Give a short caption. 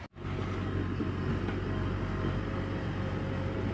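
Tractor engine running steadily.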